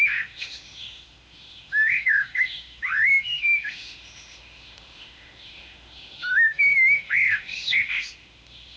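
Songbird singing in three short phrases of quick, gliding whistled notes: one at the start, one around two to three seconds in, and one near the end, with lulls between.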